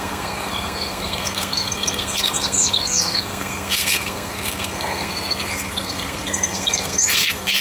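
Small birds chirping in the background, with short high chirps and sweeps in the first half. There are a few brief scrapes of paint strokes across the canvas, the loudest about three and a half seconds in and twice near the end.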